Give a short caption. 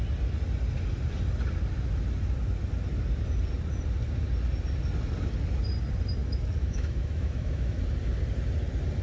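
A long line of police motorcycles rolling slowly past together, their engines making a steady, deep rumble.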